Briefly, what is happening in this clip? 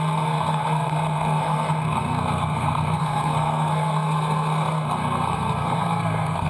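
Motorcycle engine running at a steady cruise with wind rushing past, heard from the riding bike itself.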